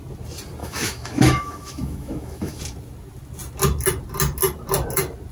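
Sharp clicks and taps as a Hunter Silent Breeze ceiling fan is switched on and starts turning: one loud click about one and a half seconds in, then a quick run of about six clicks around four to five seconds in. The fan motor itself runs silently under them.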